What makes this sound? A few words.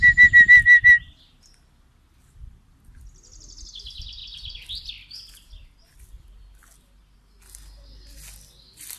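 bird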